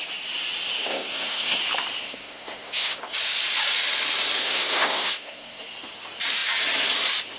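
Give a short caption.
A gravity-feed paint spray gun on compressed air spraying a coat of paint.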